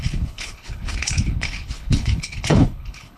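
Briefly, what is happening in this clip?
Spray-painting work sounds: short hisses of an aerosol spray can and a flame flaring on the wet paint, among knocks and handling noise.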